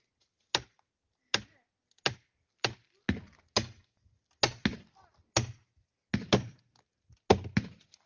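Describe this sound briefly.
Firewood being chopped by hand.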